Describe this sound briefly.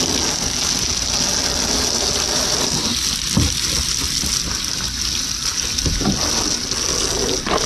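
Garden hose spraying water over a boat hull, trailer and outboard motor: a steady hiss of spray with water splashing off the boat onto the grass.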